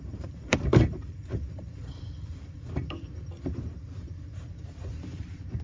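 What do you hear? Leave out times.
Plastic engine air box of a 2021 Subaru Forester being closed over a new air filter: scraping and knocking of plastic as the lid is worked into place.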